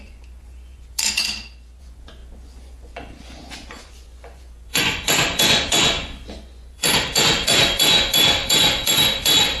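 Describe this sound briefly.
A hammer striking a wrench on a metal lathe's cross slide, to drive a stuck fastener loose.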